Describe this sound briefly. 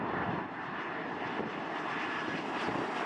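Boeing 747-400 freighter's four jet engines at approach power on final approach.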